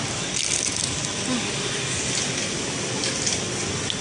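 Chewing crisp grilled rice paper: a few sharp crunches a little over half a second in and again around three and a half seconds, over steady background noise.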